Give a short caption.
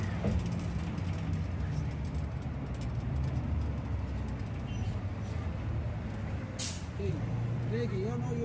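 Cabin noise of a city bus in motion: a steady engine and drivetrain drone whose pitch steps up and down a few times as it speeds up and slows.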